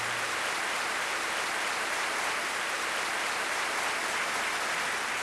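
Audience applause: many hands clapping in a steady, even patter that begins to fade near the end.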